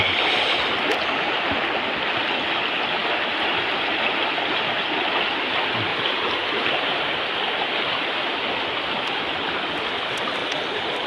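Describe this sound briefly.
River water running in a steady, even rush.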